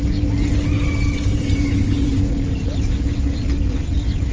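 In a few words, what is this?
ambient rumble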